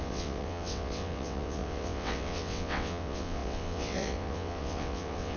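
Bare hands pressing and kneading raw meatloaf mixture of ground beef and turkey sausage in a foil pan: faint, soft squishing and rubbing, over a steady low hum.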